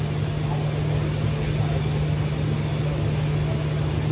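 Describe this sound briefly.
Steady machine hum with a constant low drone, from equipment running in a welding booth.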